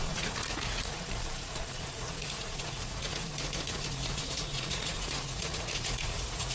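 Soya chunks and shredded cabbage frying in a wok, a steady sizzle with irregular small crackles and pops.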